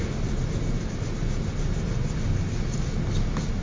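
A white eraser rubbed briskly on drawing paper to lift pastel chalk, in quick, even back-and-forth strokes, about five a second.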